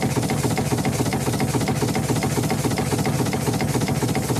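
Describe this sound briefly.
Steam launch's steam engine running steadily with a fast, even mechanical beat.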